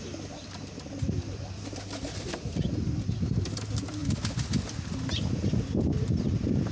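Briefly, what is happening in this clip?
A flock of domestic Old Polish and Rzeszów pigeons feeding on scattered grain: irregular wing flaps and scuffling, with sharp clicks of beaks pecking at the grain.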